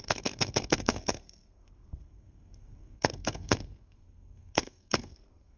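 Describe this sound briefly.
Airsoft rifle firing: a rapid burst of about eight sharp shots.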